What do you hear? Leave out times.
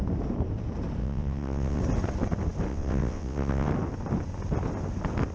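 Wind buffeting the camera microphone over the steady running of a Honda Africa Twin's parallel-twin engine, riding a rough dirt track, with scattered knocks from the bike going over the ruts.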